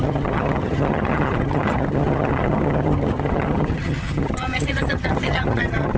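Steady loud rumble of wind buffeting the microphone and a car driving over sand dunes, with voices talking over it in the second half.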